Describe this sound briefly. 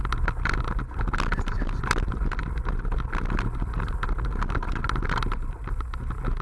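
A mountain bike ridden fast over bumpy dirt singletrack, heard from a camera mounted on the bike. Wind rumbles on the microphone under a constant irregular rattle and knocking from the bike and camera mount as the tyres run over roots and ruts.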